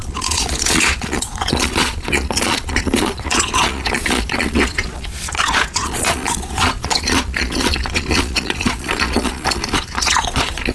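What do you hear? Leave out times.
Close-miked chewing and crunching of food, dense with quick wet mouth clicks, as pan-fried dumplings and Spam are eaten.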